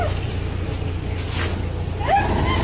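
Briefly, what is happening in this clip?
A mixed-breed dog whining and whimpering in several short cries that rise and fall in pitch.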